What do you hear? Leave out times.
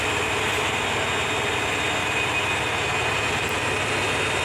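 Steady mechanical hum and whir of a running motor-driven appliance.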